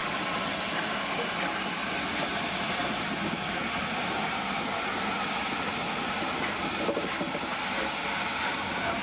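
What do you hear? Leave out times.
Steam locomotive 35028 'Clan Line', a three-cylinder Bulleid Merchant Navy class Pacific, moving off slowly with steam hissing from its open cylinder drain cocks. Its wheels and the following coaches roll and clack over the rail joints.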